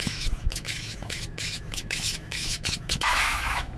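A flexible plastic trowel scraping and smoothing a coat of decorative paste over a wall: a series of short rasping strokes, with one longer, louder stroke near the end.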